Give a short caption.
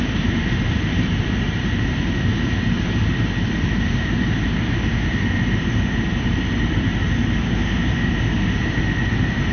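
Jet airliner's engines running steadily on the ground.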